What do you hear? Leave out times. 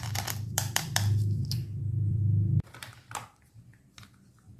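Hands handling Velcro-joined plastic toy fruit and vegetables.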